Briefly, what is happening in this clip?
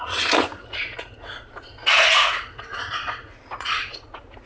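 Close-up wet eating sounds of soft mutton fat curry and rice eaten by hand: irregular squelching, smacking bursts of chewing.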